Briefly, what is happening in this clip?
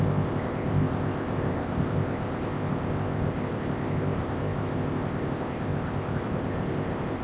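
Mountain stream water rushing steadily over rocks.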